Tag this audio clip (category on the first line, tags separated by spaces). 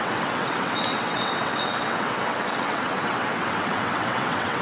Soundscapes > Nature
Bird Birds Birdsong Day Environment Field-recording Forest Nature Park Peaceful Traffic Trees Wind